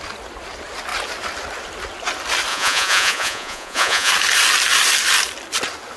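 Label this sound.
gold pan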